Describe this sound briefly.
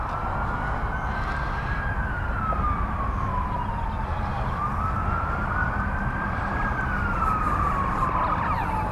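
Emergency vehicle siren wailing.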